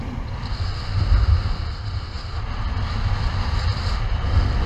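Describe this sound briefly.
Strong wind and airflow buffeting the microphone of a camera on a paraglider in flight.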